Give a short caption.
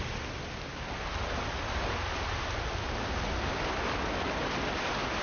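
Steady rushing noise, like wind or moving water, from a promotional film's soundtrack.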